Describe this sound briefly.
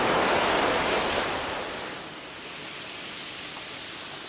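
Sea waves breaking and washing in.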